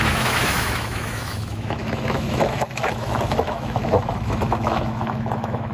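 Toyota Tacoma pickup truck driving through a muddy puddle: its engine running steadily under a loud splash of water that dies away about one and a half seconds in. Then the tyres crunch and pop over gravel and stones as the truck rolls directly overhead.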